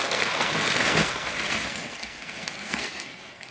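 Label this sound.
packing paper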